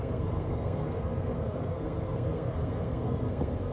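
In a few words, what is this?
elevator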